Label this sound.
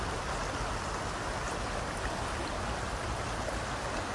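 stream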